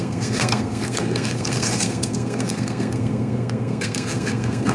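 MRE foil retort pouch crinkling and rustling in short bursts as it is handled, still hot from boiling, ready to be cut open.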